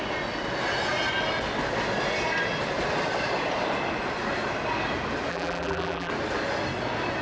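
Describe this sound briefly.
CSX double-stack intermodal freight train passing close by: the steady rolling noise of its container well cars' steel wheels on the rails, with faint high tones now and then.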